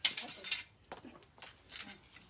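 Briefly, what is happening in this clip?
Light clinks and rustling of clothes on hangers being handled.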